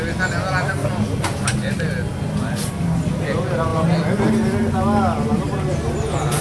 Cl., Mompós, Bolívar, Colombia - Areneros del Magdalena
Un grupo de areneros llena un furgón con arena sacada del río Magdalena, mientras conversan. En el río se ven otras barcas sacando arena del fondo del río.
2 May 2022